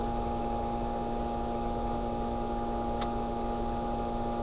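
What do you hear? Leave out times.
Steady hum made of several constant tones over faint background noise.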